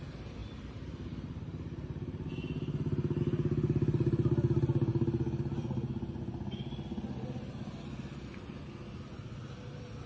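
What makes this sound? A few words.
vehicle engine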